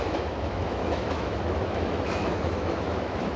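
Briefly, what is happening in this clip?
Chicago 'L' heavy-rail train running on the steel elevated structure: a loud, steady rumble with wheel clatter on the rails.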